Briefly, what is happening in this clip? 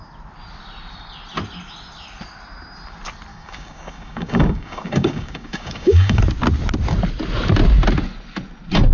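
Škoda Octavia being unlocked and its door opened, with knocks and rustling as someone gets in.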